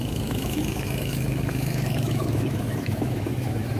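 Street traffic: a steady low engine hum, with a passing vehicle that comes up about half a second in and fades away before three seconds.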